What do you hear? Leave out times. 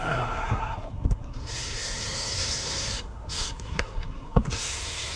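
Aerosol can of rust-proofing coating spraying through its straw nozzle onto a rusty steel suspension arm, in about five short hissing bursts with pauses between them.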